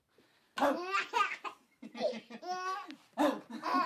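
A baby laughing in repeated bursts, beginning just under a second in after a short quiet.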